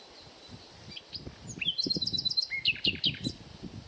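Small birds chirping: scattered high chirps, then a quick run of short, evenly repeated notes in the second half, over a steady hiss and a faint low rumble.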